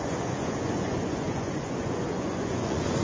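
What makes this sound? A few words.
ocean waves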